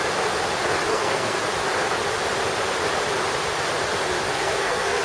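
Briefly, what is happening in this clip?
Steady rush of a small waterfall cascading over rocks into a pool below.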